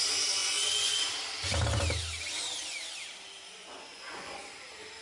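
Cordless drill driving a screw into a steel drawer-slide rail, its motor running steadily for about two seconds. Then comes a loud knock, and the motor whine falls away as it winds down.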